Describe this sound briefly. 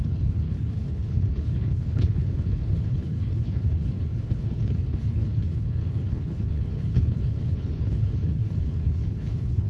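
Steady low rumble of engine and airflow noise inside the cabin of a Boeing 747-8 airliner in flight, descending toward landing.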